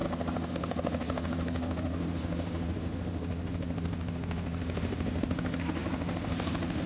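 Helicopter running close by, its rotor and engine making a steady low hum under a fast, even chop of the blades.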